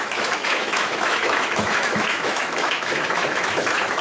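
Seated audience applauding, many hands clapping at once in a steady patter.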